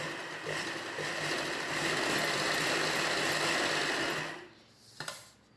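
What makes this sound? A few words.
sewing machine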